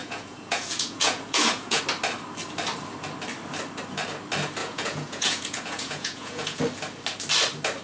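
Cloth duct tape being pulled off the roll and wrapped and pressed around a plastic bottle's cap: scattered soft crackles and taps, with a sharper one about one and a half seconds in and a louder one near the end.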